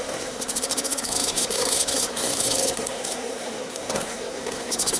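Jumbo foam sponge dauber rubbed over paper and card stock in quick repeated strokes, a dry scratchy brushing that comes in bursts with short pauses as ink is worked onto the card.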